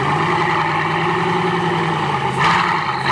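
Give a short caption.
Bugatti Vision GT's engine running under light throttle as the car tries to climb the truck's loading ramps.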